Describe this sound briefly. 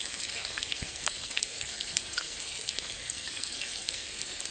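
Steady rain falling on a lake: an even hiss of many small drops hitting the water, with scattered sharper single drop ticks.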